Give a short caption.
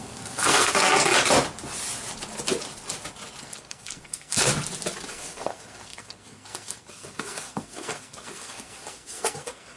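Cardboard shipping box being opened by hand.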